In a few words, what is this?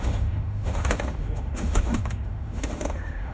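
outdoor ambience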